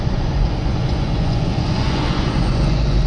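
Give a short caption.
Truck engine and road noise heard from inside the cab while driving slowly, a steady low rumble.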